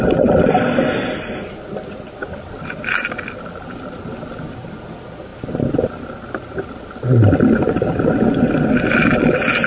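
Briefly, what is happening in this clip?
A scuba diver breathing through a regulator underwater, over several breaths. Each inhalation is a short hiss from the demand valve, and each exhalation is a bubbly rumble.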